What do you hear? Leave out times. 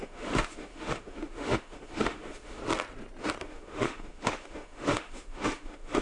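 Mouthfuls of crushed ice being chewed close to a clip-on microphone.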